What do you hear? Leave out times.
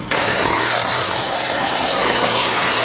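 A quieter steady engine hum.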